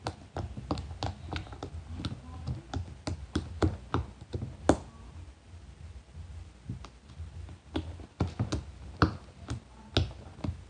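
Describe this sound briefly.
Sticky homemade jiggly slime being kneaded, stretched and pressed by hand on a tabletop, giving irregular sticky clicks and pops with soft thumps as it hits the table.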